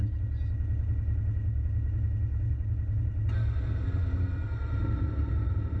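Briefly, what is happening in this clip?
Side-by-side UTV engine running with a steady low rumble, heard from inside the cab.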